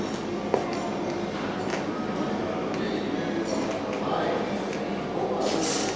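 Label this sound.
room ambience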